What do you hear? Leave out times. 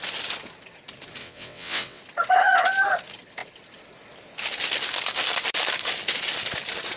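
Plastic instant-noodle packets crinkling and rustling as they are handled and opened, in two stretches.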